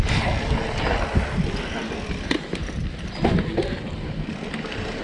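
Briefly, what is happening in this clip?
Mountain bike rolling over a dirt trail: tyre rumble with irregular rattles and knocks from the bike, and wind buffeting the microphone.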